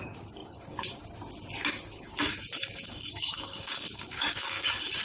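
Eggs frying in hot ghee, sizzling, while a silicone spatula knocks and scrapes on a nonstick pan to flip them. There are a few short knocks in the first half, and the sizzle grows louder after the eggs are turned.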